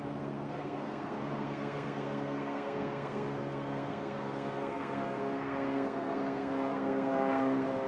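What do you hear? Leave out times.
Propeller drone of a Cessna TU206F Turbo Stationair's turbocharged six-cylinder engine at climb power, growing steadily louder as the plane comes closer.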